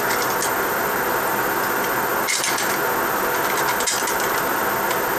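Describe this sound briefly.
Sharp plastic clicks and taps from handling a cooling fan and its wiring while fitting it into a Bitcoin miner.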